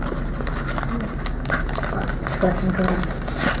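Foil and paper packaging crinkling and tearing as the layered wrapper of a trading card pack is peeled open by hand, with many small crackles throughout.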